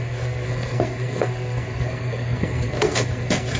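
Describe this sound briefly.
A dog chewing and ripping a cardboard Kleenex tissue box: scattered crunches and sharp tearing cracks of cardboard, some spells busier than others, over a steady low hum.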